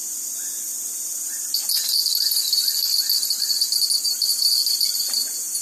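Insects buzzing steadily at a high pitch. About two seconds in, a louder, fluttering buzz joins them, such as a cicada starting up, and keeps going.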